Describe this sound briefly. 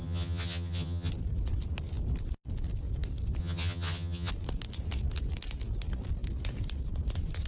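Wood fire crackling in a fireplace: a dense run of sharp crackles and pops over a steady low rumble.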